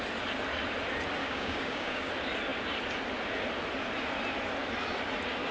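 Steady murmur of a ballpark crowd, heard through the radio broadcast's crowd microphones.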